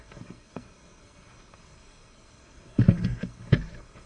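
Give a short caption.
Handling noise from the camera as it is picked up, moved and set down among the shoreline rocks.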